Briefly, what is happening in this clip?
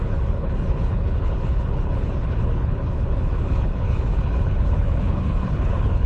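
Inside the cab of a Volvo semi-truck cruising on the highway: the engine's steady drone mixed with tyre and road noise, with a constant hum and no change in speed or load.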